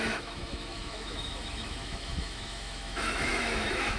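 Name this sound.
fishing reel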